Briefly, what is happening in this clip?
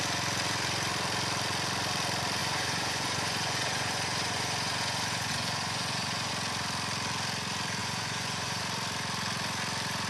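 Small gasoline engine of a front-tine garden tiller running steadily as its tines churn dry soil.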